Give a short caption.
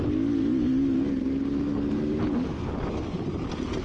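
Beta XTrainer 300 two-stroke dirt bike engine being ridden on a trail, its pitch rising and falling over and over as the throttle is worked.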